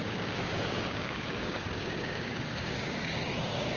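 A steady hiss of outdoor noise, then right at the end a sudden loud splash as a released bass hits the water.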